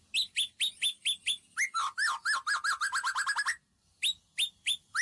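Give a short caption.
White-rumped shama singing loudly: runs of quick, sharp repeated notes alternating with fast, varied warbled phrases, broken by brief pauses.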